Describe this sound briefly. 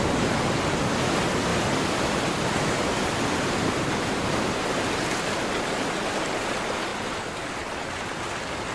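Ocean surf washing onto a beach.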